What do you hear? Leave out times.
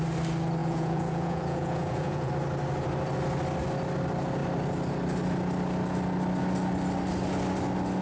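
Detroit Diesel 6V92TA two-stroke V6 diesel of an MCI Classic transit bus running under way, heard from inside the passenger cabin.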